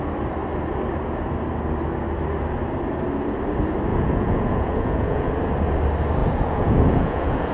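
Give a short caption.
NASCAR stock car V8 engines running around the circuit.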